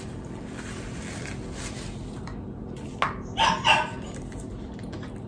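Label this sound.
dog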